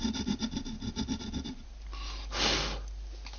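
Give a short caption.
Rapid back-and-forth rasping of a small fine-toothed metal-working blade against a copper wire held in a bench vise.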